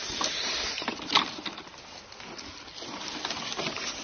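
Dry bamboo wood and leaf litter rustling and knocking as bamboo poles are gathered up by hand, with a few sharp knocks between them.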